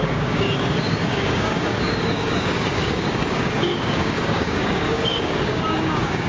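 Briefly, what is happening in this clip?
Busy street traffic: motorcycle and car engines running steadily, with vehicle horns tooting briefly several times and voices in the background.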